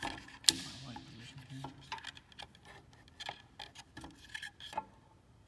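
Scattered clicks, taps and rubbing of hands working a cable and parts around a motorcycle's underside, with one sharp knock that rings briefly a little under half a second in.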